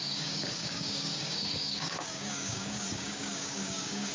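Steady background hiss, with two sharp knocks close together about two seconds in.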